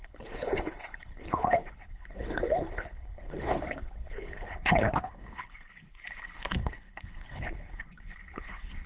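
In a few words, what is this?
water splashing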